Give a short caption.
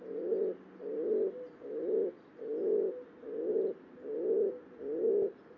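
Animal calls: three short, loud calls.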